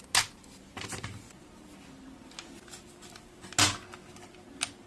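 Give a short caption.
Plastic keycaps of an old HP PS/2 keyboard clicking as they are pried off one by one.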